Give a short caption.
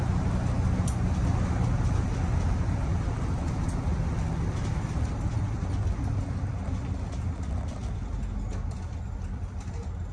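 Cummins 855 Big Cam inline-six diesel of a 1983 Crown tandem-axle bus running under way, heard from the driver's seat together with road and tyre noise.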